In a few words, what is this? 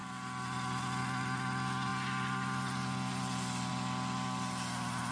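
engine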